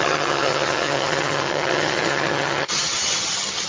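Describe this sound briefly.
Container freight train hauled by a diesel locomotive passing, its wagons clattering steadily over the rails with the locomotive's low hum beneath.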